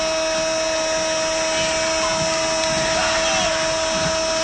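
Radio football commentator's drawn-out goal cry, a single 'gol' held at one high pitch without a break, over a haze of background noise.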